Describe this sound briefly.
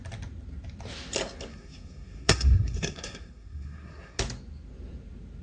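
Laptop keyboard being typed on: short clicks of keys in irregular clusters, a few sharper presses among them.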